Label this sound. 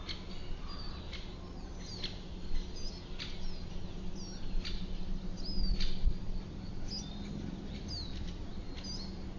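birds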